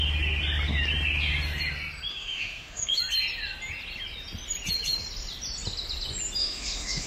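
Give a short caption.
Birdsong from several birds.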